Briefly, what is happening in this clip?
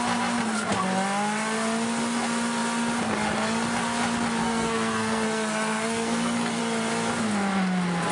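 SR20DET turbocharged four-cylinder in an AE86 Trueno drift car, heard from inside the cabin.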